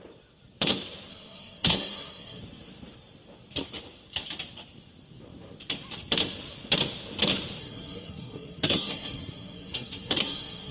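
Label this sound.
fireworks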